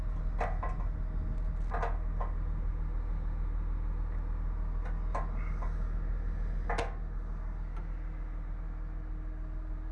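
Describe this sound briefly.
A heavy engine idling steadily.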